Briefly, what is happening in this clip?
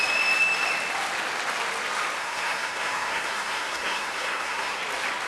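Concert-hall audience applauding steadily after a symphony performance, with voices calling out above the clapping now and then.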